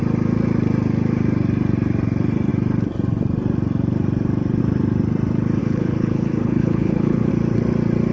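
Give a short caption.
Motorcycle engine running steadily at riding speed.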